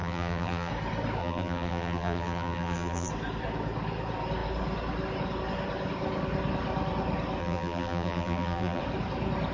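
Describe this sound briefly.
Crawler crane's diesel engine running steadily under load while it lifts and sets a precast concrete column, its note changing a few times.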